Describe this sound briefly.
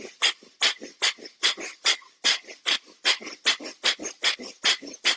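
Bhastrika pranayama (bellows breath).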